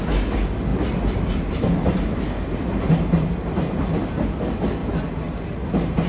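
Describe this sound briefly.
Sagano Romantic Train rolling along the track, heard from its open-air car: a steady rumble of wheels on rail, with irregular clicks and knocks from the rails.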